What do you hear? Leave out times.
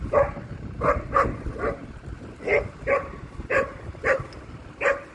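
Dog barking repeatedly, about eleven short barks at uneven spacing.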